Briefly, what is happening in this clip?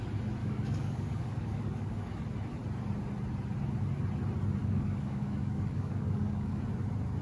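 A steady low hum.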